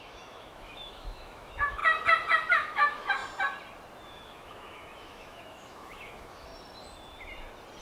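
A Merriam's wild turkey gobbler gobbling once, a rapid rattling call of about two seconds that starts about one and a half seconds in.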